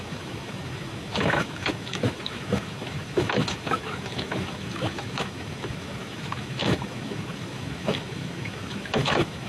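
Fishing handline being hauled and worked by hand from a small boat: mostly near silence, broken by four brief rustling sounds two to three seconds apart, the loudest about three seconds in.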